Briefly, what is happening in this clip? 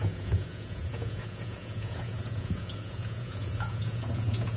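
A few scattered knocks.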